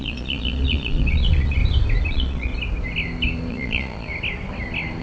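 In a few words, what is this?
wildlife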